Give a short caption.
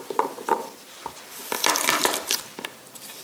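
A knife chopping garlic on a wooden cutting board: scattered taps.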